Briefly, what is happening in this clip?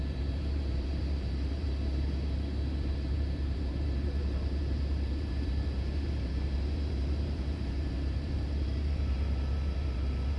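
Helicopter in cruising flight heard from inside the passenger cabin: a loud, steady, low drone of the rotor and turbine, with thin steady whines above it.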